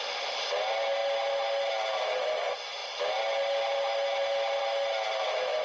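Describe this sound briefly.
Lionel PRR S2 turbine model's Legacy RailSounds.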